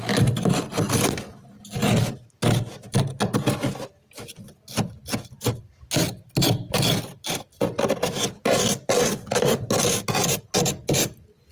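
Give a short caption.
Thick frost being scraped and knocked off the inside of a freezer: quick runs of scraping strokes and thunks, with short pauses between runs.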